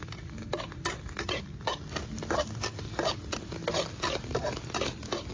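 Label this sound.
stir-frying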